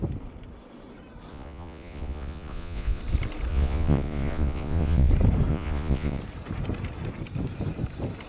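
Wind rushing over the microphone and a mountain bike rattling over rough trail at speed. It builds about one and a half seconds in and is loudest around the middle, with many small clicks and knocks on top.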